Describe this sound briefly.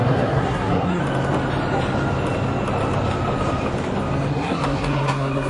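Orion VII Next Generation hybrid-electric city bus under way, heard from inside: a steady low drone with a thin electric-drive whine that falls slowly in pitch as the bus slows, and light rattling clicks.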